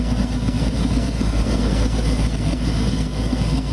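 Engine of an amphibious multipurpose pond-cleaning machine running steadily.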